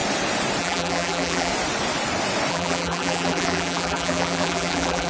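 Floodwater rushing past in a strong current, a steady, even rushing noise.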